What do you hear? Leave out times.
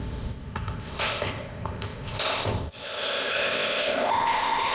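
A few light clicks from handling measuring and marking tools.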